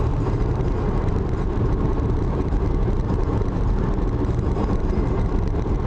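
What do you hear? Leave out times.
Steady road and engine noise of a moving car, heard from inside the cabin, deep and even throughout.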